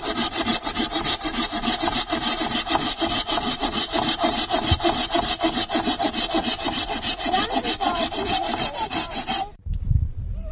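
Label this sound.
hand saw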